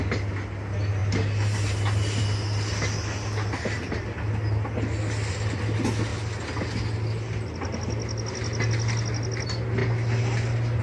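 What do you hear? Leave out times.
Passenger train coaches rolling past as the train departs, their wheels clicking over rail joints above a steady low rumble.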